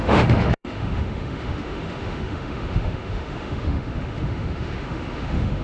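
Wind buffeting the microphone over the steady rush of a river. The sound drops out for an instant about a second in.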